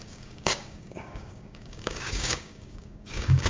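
Paper envelope being torn open by hand: a sharp tap about half a second in, then a short rustling tear of paper near the end.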